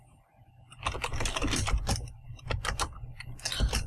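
Computer keyboard typing: after a brief near-silent pause, a quick, irregular run of keystrokes starts about a second in.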